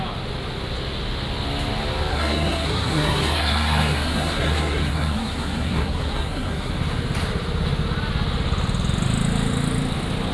Zhongxing Rd., Jincheng Township - Walking in the Street
Walking in the Street, Traffic Sound